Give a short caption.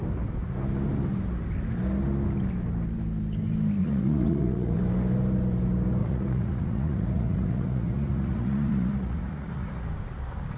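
Toyota FJ Cruiser's 4.0-litre V6 pulling through mud on the throttle.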